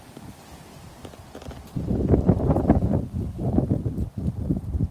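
Wind buffeting the microphone: a low, gusty rumble that starts about two seconds in and lasts about three seconds.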